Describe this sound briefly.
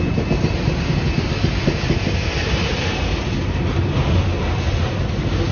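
Railroad cars rolling past in a steady rumble, wheels clicking over rail joints, with a faint high wheel squeal now and then.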